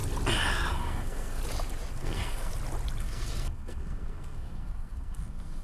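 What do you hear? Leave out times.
Steady low rumble of wind buffeting the microphone outdoors.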